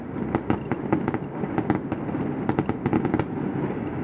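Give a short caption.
Fireworks display: aerial shells bursting in a rapid, irregular run of bangs and crackles.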